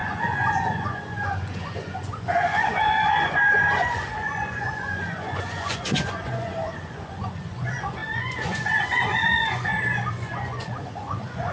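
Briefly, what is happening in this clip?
White-breasted waterhen calls.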